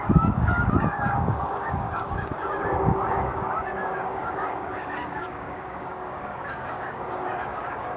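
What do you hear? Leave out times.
A large flock of geese honking, with many overlapping calls all the way through.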